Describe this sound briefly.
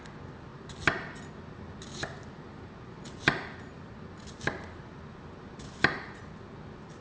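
Chef's knife slicing through a peeled onion and striking a wooden cutting board.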